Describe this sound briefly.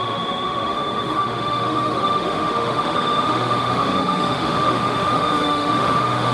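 DB Cargo Class 66 diesel locomotive, with its two-stroke EMD engine, passing under power at the head of a freight train, with a steady high whine over the rumble.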